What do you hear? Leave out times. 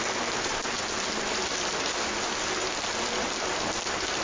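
Heavy downpour falling on a city street: a steady hiss with a dense patter of drops and scattered sharper drop hits.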